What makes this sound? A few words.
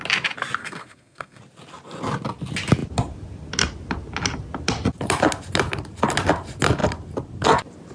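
screws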